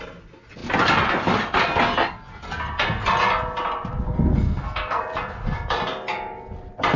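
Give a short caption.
Scrap steel clanking and scraping as bars and bumpers are pulled from a pile and handled.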